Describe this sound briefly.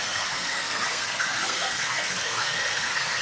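Water falling over a concrete dam spillway into the river: a steady, even rushing of falling water.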